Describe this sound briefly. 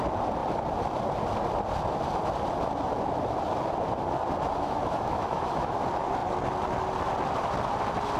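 Late Model Stock race car's V8 engine at racing speed, heard from inside the car over loud road and wind noise.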